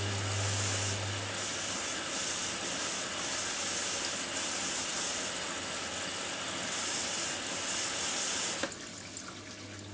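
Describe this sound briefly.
Hoover Nextra front-loading washing machine mid-cycle: a steady rush of water running into the machine.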